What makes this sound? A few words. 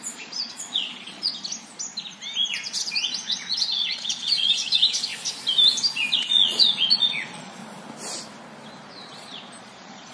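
frying oil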